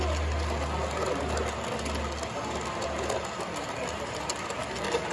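HO scale model passenger train rolling past on the track: a steady mechanical whirr of the cars' wheels on the rails with faint scattered clicks, over a low hum that drops away about two seconds in.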